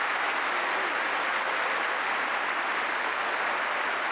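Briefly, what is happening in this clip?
Large audience applauding steadily, with a few short cheers rising over the clapping.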